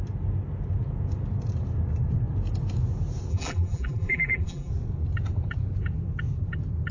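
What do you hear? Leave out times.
Car interior road noise: a steady low rumble from the moving car, with a few sharp clicks.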